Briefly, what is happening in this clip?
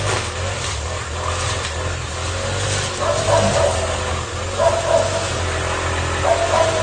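A steady low engine drone, as of a vehicle running.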